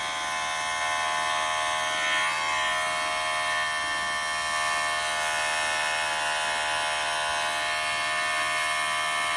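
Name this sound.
hair clippers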